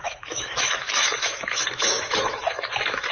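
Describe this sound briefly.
White tiger cub suckling noisily on a milk bottle: a run of irregular wet clicks and smacks.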